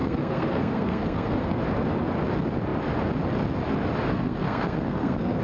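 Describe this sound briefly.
Loud, steady wind rushing over the microphone of a board-mounted camera as a snowboard rides fast through powder snow.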